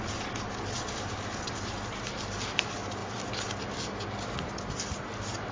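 Origami paper rustling and crinkling faintly as fingers press and open the folded petals of a paper flower, with scattered small clicks and one sharper crackle about two and a half seconds in.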